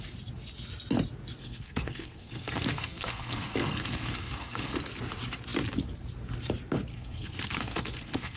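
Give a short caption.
Soft blocks of dyed gym chalk being crushed and crumbled by hand: a steady dry crunching and crumbling, broken by sharp snaps now and then as pieces break apart.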